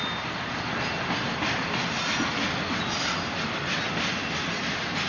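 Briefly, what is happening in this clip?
Union Pacific double-stack intermodal train's loaded well cars rolling past: a steady rumble of steel wheels on rail with scattered clicks and clacks over the track, and a few short high-pitched wheel squeals.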